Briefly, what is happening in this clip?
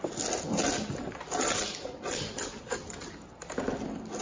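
Drawknife shaving bark off the edge of a wood slab.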